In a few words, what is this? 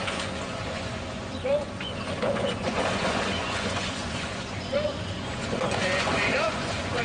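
rowing boat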